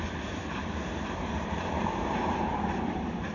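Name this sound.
freight train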